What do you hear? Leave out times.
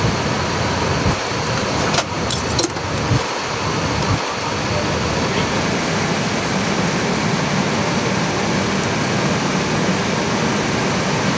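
Steady rushing cabin noise inside an Airbus A320 cockpit as the airliner rolls along the runway after landing, engines and airflow running evenly.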